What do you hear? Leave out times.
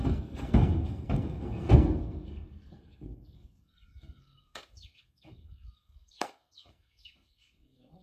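Metal oil drums being shifted in a pickup's steel bed.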